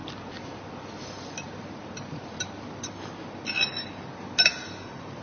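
Light clinks and taps of tableware against a ceramic bowl, about six scattered over a few seconds, the two loudest near the middle with a brief ring, over a steady background hiss.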